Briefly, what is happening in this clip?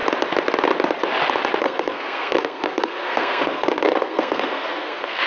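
Fireworks display: a dense, continuous barrage of bursting shells and crackle.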